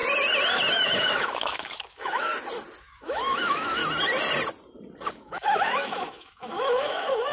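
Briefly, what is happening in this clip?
Brushed 540-size electric motor and gear drive of a 1:10 scale RGT EX86100 rock crawler, whining in repeated throttle bursts. The pitch rises and falls, with silent pauses between bursts.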